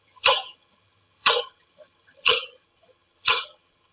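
Steady ticking, one sharp tick a second, four ticks in all, like a clock.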